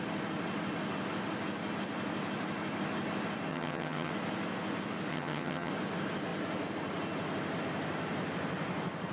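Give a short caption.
Large turbocharged MAN multi-cylinder diesel engine running steadily on test.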